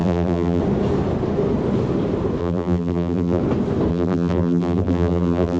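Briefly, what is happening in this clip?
A long metro escalator running: a steady mechanical drone with an even low hum, heard from on the escalator.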